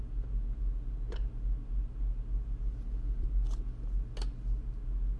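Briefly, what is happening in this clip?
Steady low hum of bench equipment with a handful of short, light clicks and taps as hand tools are picked up and set down while soldering a connector's pads by hand.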